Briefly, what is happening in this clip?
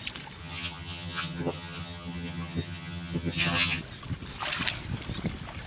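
Hands sloshing and scooping in shallow muddy water and squelching wet mud, in irregular strokes.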